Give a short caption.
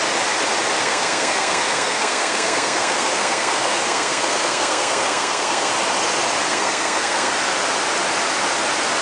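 Steady rush of water in a mountain gorge stream.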